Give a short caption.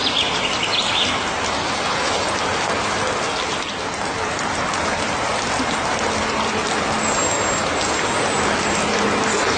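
Steady rain falling.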